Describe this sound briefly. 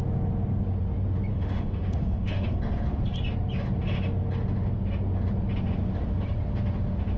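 Inside a moving city bus: a steady low engine drone and road rumble, with frequent small clicks and rattles from the cabin.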